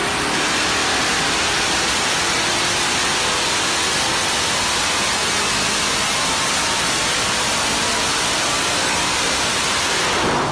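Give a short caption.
ProCharger-supercharged 5.3-litre LS V8 running hard on an engine dyno, a loud, steady wall of engine, exhaust and supercharger noise.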